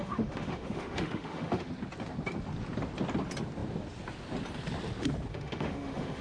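Wind rumbling and buffeting on a body-worn camera's microphone, with many irregular knocks and rustles from footsteps on wooden dock boards and the camera moving. One sharper knock comes about five seconds in.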